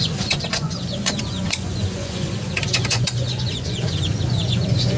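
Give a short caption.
Sharp metal clinks of a hand tool against the front strut's lower mounting bolts: a few scattered taps.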